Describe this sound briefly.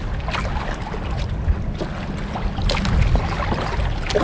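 Waves slapping and splashing against the hull of a small outrigger canoe, with wind rumbling on the microphone.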